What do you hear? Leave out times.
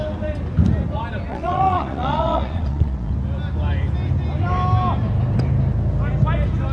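Voices shouting calls across a soccer pitch during play.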